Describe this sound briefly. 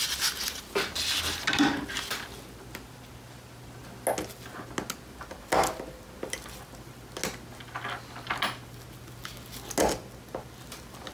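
Small parts of a plastic ATV shift-lever housing handled by hand on a foam packing sheet: scattered sharp clicks and taps of screws, washers and plastic, with a few stretches of soft rustling and crinkling.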